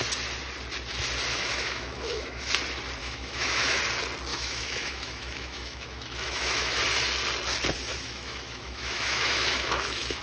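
A soap-soaked sea sponge is squeezed and kneaded in a sink of thick suds, giving wet squishing and crackling of foam. There are about four squeezes, each a swell lasting roughly a second, spaced about three seconds apart.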